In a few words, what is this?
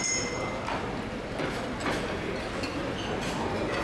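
percussion props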